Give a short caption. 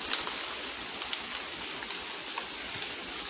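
Steady, faint forest background hiss with a few short sharp clicks.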